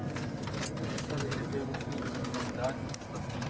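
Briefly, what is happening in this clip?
Indistinct voices of other passengers in a train carriage, with frequent clicks and rustles from the camera being handled and a faint steady tone.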